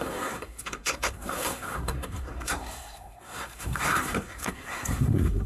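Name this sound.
handling noise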